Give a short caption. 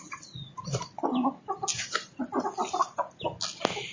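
Young hens clucking softly in runs of short, low notes, with a few sharp clicks mixed in.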